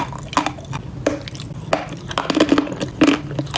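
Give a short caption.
Close-miked biting and chewing of a slab of edible chalk.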